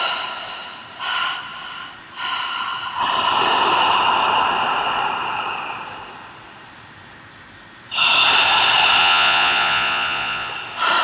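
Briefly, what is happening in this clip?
A person breathing close to the microphone.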